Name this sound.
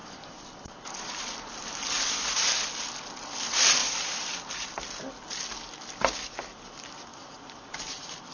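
plastic bag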